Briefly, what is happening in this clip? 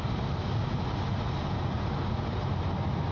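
Steady road and engine rumble of a car at speed, heard from inside its cabin.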